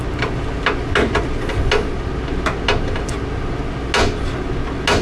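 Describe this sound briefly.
Phillips screwdriver working a motherboard mounting screw loose: a series of irregular light clicks and ticks.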